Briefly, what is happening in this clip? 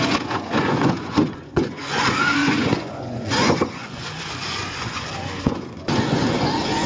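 Radio-controlled monster truck driving and spinning on loose gravel: its motor revving up and down and its tyres scrabbling and throwing gravel, with spectators' voices behind.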